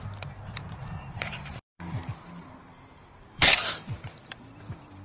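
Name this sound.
shotgun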